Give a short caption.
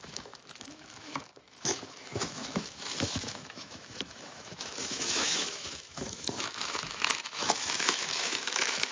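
Packaging crinkling and rustling as a makeup kit is unpacked by hand, with scattered small clicks and knocks.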